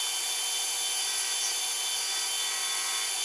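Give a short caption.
Wood lathe running steadily with a faint motor whine, while a cloth rubs sanding paste against the spinning wooden bowl.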